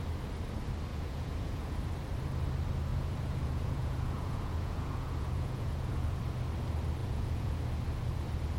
serwest: serwester see - the city, the country & me: lakeside
gentle wind through trees
the city, the country & me: september 5, 2010